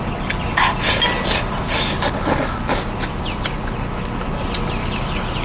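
A person eating saucy braised meat with chopsticks: wet chewing and sucking sounds, loudest between about a half and two and a half seconds in, with chopsticks clicking against the bowl. Rapid short chirps run on in the background.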